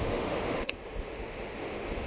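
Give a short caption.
Creek water running over a rocky riffle, a steady rushing.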